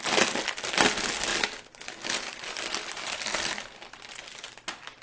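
Clear plastic bags of diamond painting drills crinkling as they are handled. The crinkling is loudest in the first couple of seconds and quieter near the end.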